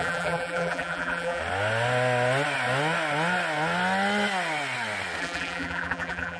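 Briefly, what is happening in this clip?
Stihl two-stroke chainsaw starting up and idling.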